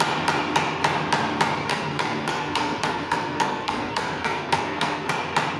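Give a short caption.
A flat smoothing hammer taps rapidly and evenly on a 3D-printed plastic mold, which is sandwiched over sheet metal on an anvil, driving a logo relief into the metal.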